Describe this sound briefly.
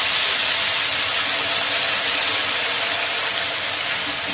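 Spoonfuls of urad and chana dal vada batter frying in hot ghee in a pan: a loud, steady hissing sizzle.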